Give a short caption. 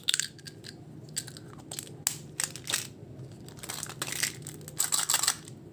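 Small hard candies clicking and rattling against a clear plastic baby-bottle-shaped candy container and spilling into a palm, in irregular bursts of short clicks.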